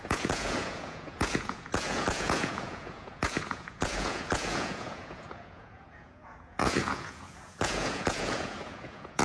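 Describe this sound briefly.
Mad Fire Box firework cake firing shot after shot.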